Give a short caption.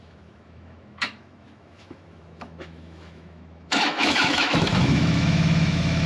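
A few faint clicks.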